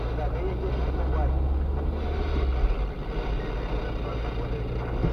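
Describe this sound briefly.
Car engine and road noise heard inside the cabin: quieter while the car waits.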